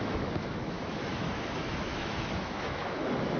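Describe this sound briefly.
Whitewater rushing around a kayak running a rapid, heard close up from a kayak-mounted camera, with wind buffeting the microphone.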